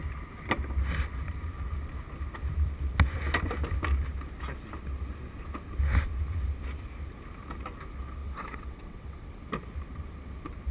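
Scattered clicks and knocks of hands working at an ATV's plastic bodywork, over a low, gusting wind rumble on the microphone.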